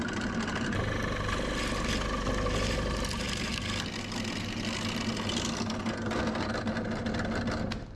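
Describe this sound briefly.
Drill press boring into a jatoba mallet head with a large spiral bit.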